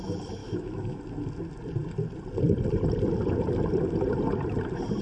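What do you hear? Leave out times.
Scuba diver's exhaust bubbles heard underwater.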